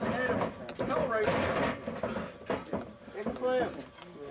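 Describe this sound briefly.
Backyard wrestling match.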